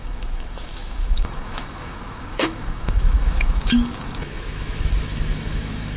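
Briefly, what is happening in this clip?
A few sharp clicks and knocks over a steady low rumble.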